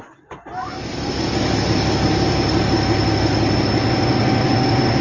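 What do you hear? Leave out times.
Locomotive engine running close by.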